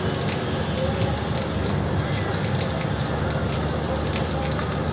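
Steady rain falling in a thunderstorm, an even wash of noise with no thunderclap.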